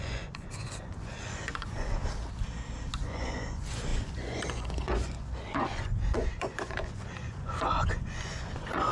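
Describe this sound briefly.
White vinyl railing sections being handled on grass: rubbing and light clatter.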